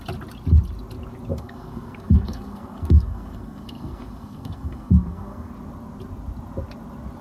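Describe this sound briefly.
Small waves slapping against the hull of a fishing boat: about seven irregular low thumps over a steady low wash of water.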